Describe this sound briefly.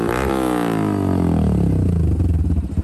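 Yamaha YBR125's single-cylinder four-stroke engine running through an aftermarket SC Project slip-on muffler.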